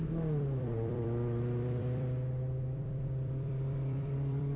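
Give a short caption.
Honda Civic Nouva's four-cylinder engine heard from inside the cabin, pulling hard up a steep climb.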